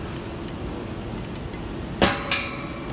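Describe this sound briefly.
A few light metallic clinks.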